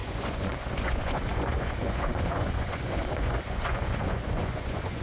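Wind buffeting the microphone over sea waves breaking and washing against a concrete tetrapod breakwater, with an uneven low rumble and irregular splashes of surf.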